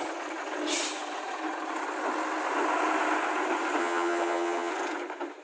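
Heavy diesel machinery running steadily, with a short air hiss about half a second in like a truck's air brake releasing; the sound fades away near the end.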